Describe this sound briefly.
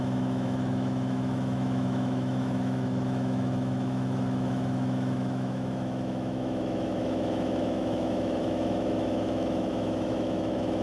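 Cirrus SR22's six-cylinder piston engine and propeller droning steadily in cruise, heard inside the cabin.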